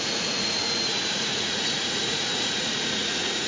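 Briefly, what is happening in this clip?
Electric diamond core drill on a rig stand running, its water-cooled bit grinding into a concrete slab with a steady motor whine.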